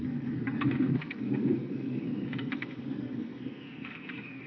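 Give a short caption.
Storm wind and rain.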